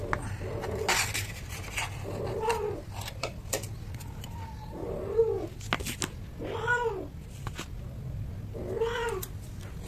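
Domestic cats mating: a cat gives about four drawn-out calls a couple of seconds apart, each rising and then falling in pitch.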